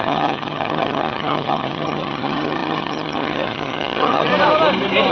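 Diesel tractor engine idling steadily as a low hum, under several men talking, with the talk growing louder in the last two seconds.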